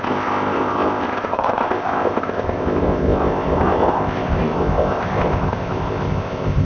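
Wind buffeting the microphone over a steady rush of skis sliding on groomed snow while moving downhill.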